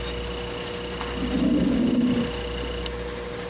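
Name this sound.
electrical hum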